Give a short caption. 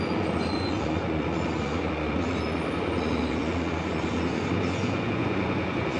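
John Deere tractor's diesel engine running steadily, heard from on the tractor, with a few faint clicks.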